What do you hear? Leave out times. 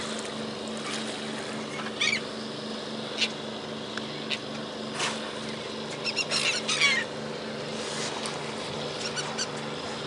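Gulls calling again and again in short, high, arching squawks over the steady hum of a boat engine.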